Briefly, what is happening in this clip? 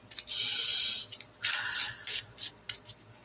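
Oracle cards being shuffled by hand.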